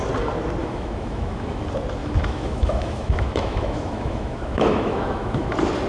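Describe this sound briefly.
Several sharp knocks and taps at irregular spacing.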